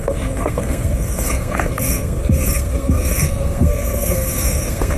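Dry fallen leaves rustling and scraping in a series of short bursts as they are brushed by hand across a wooden information board, with a few light taps.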